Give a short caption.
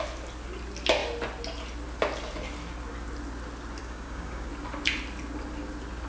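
Metal spoon clinking and scraping against a glass bowl in scattered sharp clicks.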